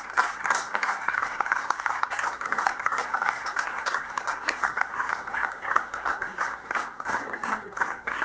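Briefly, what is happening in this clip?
Audience applauding: the clapping starts all at once and keeps up steadily for about half a minute.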